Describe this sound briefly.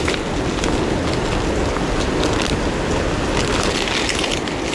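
Plastic food packaging crinkling and being torn open by hand, in a string of sharp crackles.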